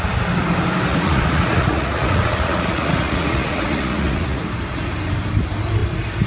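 Street traffic: a steady engine drone with a low rumble, from a vehicle running on the road beside the sidewalk.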